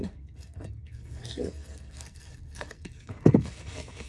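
Plastic mailer packaging rustling, crinkling and tearing as it is worked open by hand. A short dull thump comes about three and a half seconds in.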